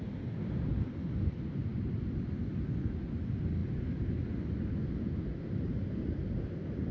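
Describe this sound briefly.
Wind gusting against the microphone over the steady wash of breaking surf.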